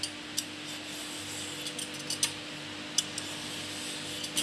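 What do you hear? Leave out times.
Hand vegetable peeler scraping the skin off a bottle gourd: scattered short, soft strokes over a steady hum, with one louder scrape late on.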